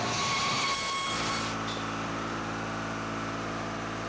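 A rushing hiss lasting about a second and a half that cuts off suddenly, then a steady machine-like hum.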